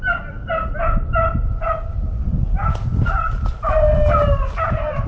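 Beagles baying while running a swamp rabbit's trail: short, quickly repeated barks at first, then longer drawn-out bawls from several dogs overlapping in the second half, over a steady low rumble.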